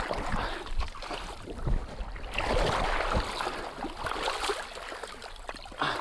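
Shallow river water splashing and sloshing as a white sturgeon is brought to the rocky edge and grabbed by hand, with irregular knocks and a low rumble from handling and wind on the body-worn microphone.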